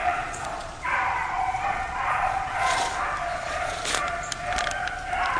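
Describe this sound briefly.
Pack of hounds baying as they run a swamp rabbit's trail. Long drawn-out bawls follow one another with hardly a break.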